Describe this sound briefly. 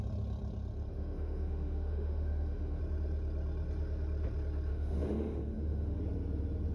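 Toyota MR2's swapped gen-4 3S-GTE turbocharged four-cylinder running at a steady idle through a cat-back exhaust.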